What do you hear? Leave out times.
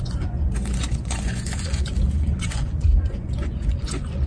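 Crunchy bites and chewing of crispy breaded Korean cheese corn dogs: a run of short crackly crunches.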